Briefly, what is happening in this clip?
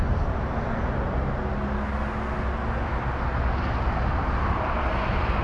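Steady, continuous roar of distant jet airliner engines across an airfield, with a low rumble underneath.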